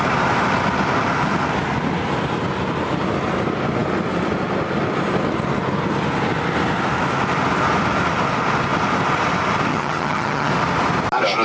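Steady engine and tyre noise heard inside the cabin of a car moving at speed, cutting off abruptly near the end.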